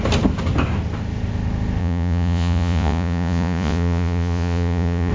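Subway car doors knocking shut, then the car humming and rumbling as the train starts to pull out, with a steady whine joining about three and a half seconds in.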